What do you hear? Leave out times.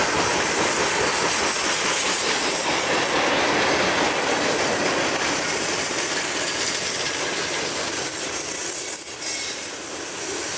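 Freight cars of a Norfolk Southern mixed freight train rolling past, with steel wheels running on the rails.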